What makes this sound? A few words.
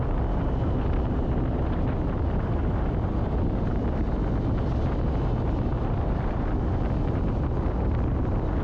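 motorcycle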